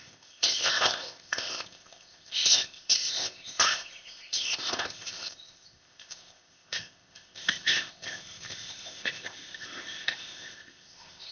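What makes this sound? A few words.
ladle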